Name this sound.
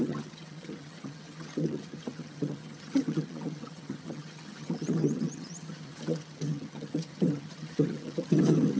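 water lapping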